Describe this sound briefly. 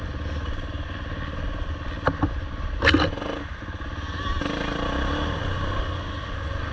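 Dirt bike engine running under load on a harescramble trail, its revs rising and falling as the throttle is worked.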